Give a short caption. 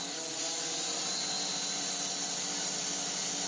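Sky Hero Spyder 700 X8 coaxial octocopter's eight electric motors and propellers whining steadily, the pitch dipping and rising a few times with throttle changes. The sound grows louder as the craft comes down to hover close by.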